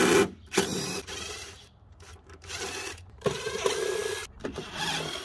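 Power drill driving a 5/16 nut-driver bit, backing out screws from the boat hull in a series of short whining bursts, about five or six in all.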